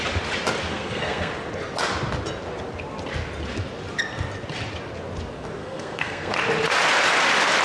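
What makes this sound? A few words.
badminton rally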